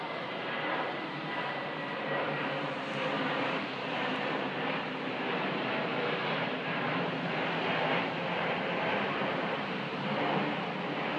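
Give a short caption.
Jet airliner climbing out after takeoff: a steady, loud jet engine rumble.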